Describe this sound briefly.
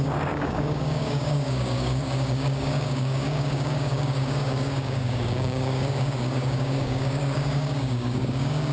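Parrot AR.Drone quadcopter's electric motors and propellers running, heard up close from the camera mounted on the drone: a steady buzz whose pitch wavers up and down as the motors change speed.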